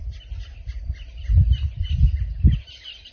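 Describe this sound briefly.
Outdoor ambience of birds chirping, over a faint steady hum.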